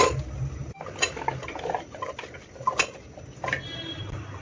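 Chopped raw carrot pieces dropped by hand into a pressure cooker, landing as a few separate clicks and knocks about a second apart.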